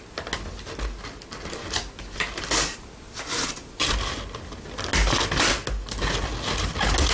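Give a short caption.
Stiff clear plastic blister packaging being handled and flexed.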